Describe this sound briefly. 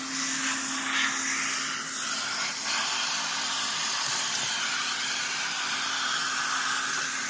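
Everlast PowerPlasma 82i plasma torch cutting steel plate: a harsh hiss that starts with a sharp crack as the arc strikes.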